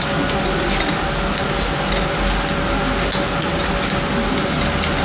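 Metal circular knitting needle tips clicking faintly and irregularly as brioche stitches are worked, with two slightly sharper clicks in the middle.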